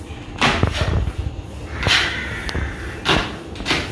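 Several short knocks and rustles from hands handling food and utensils at a table, about four of them, spaced irregularly.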